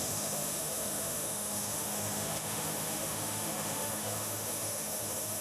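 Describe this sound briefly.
A high-pressure sewer jetter at about 4,000 PSI drives a Warthog nozzle through a clear 4-inch acrylic pipe packed with debris. There is a steady hiss of water spray over the low hum of the jetter's engine, unchanging throughout.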